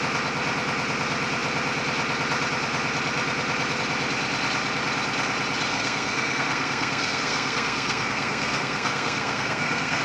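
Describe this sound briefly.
Roof-bolting rig running steadily as it puts a bolt into the gallery roof, its machinery giving a loud, even noise with a fast rattle throughout.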